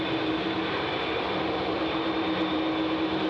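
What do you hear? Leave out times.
Boeing 787 jet engines running at low taxi power as the airliner rolls along the taxiway.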